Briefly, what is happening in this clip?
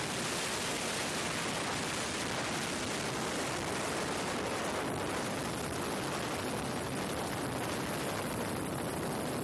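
Steady, loud helicopter engine and rotor noise heard from aboard the aircraft, a dense even rush with no breaks.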